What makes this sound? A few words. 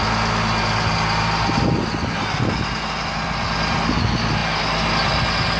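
diesel engine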